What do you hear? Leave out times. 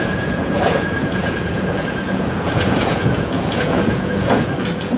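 Inside a MAZ-105 articulated city bus.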